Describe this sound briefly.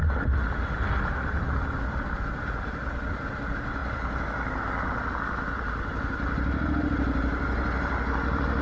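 On-board sound of a Honda NC750X's parallel-twin engine running steadily at low speed, with road and wind noise.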